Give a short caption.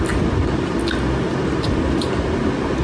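Close-up chewing and mouth sounds of a person eating curry and rice by hand.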